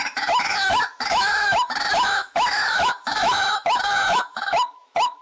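White-breasted waterhen calling: short harsh rising notes repeated about two to three times a second, in a rough overlapping chorus that thins to single clear notes about four and a half seconds in.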